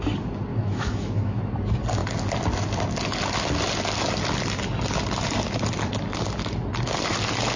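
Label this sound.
plastic bag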